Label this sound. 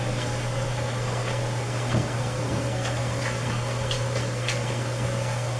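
hum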